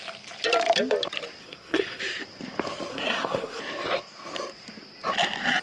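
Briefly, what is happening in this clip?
Hot water poured from a stainless steel pot into a French press to make coffee, with clinks and knocks of the metal pot and the press being handled.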